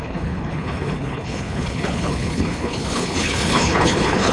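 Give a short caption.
R188 subway train on the elevated 7 line running through the station.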